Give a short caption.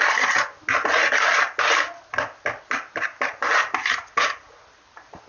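A metal spoon scrapes around a plastic mixing bowl while stirring milk with yeast and sugar to dissolve the yeast. The first stretch is long scraping sweeps.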